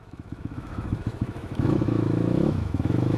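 Motorcycle engine running at low revs, with a louder stretch of revs lasting under a second about one and a half seconds in, then settling back.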